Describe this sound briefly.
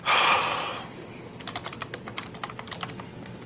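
Typing on a computer keyboard.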